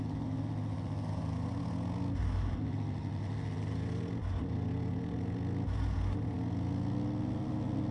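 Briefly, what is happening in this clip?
Motorcycle engine running while riding, heard with wind and road noise. The engine note rises and falls a few times as the throttle and gears change.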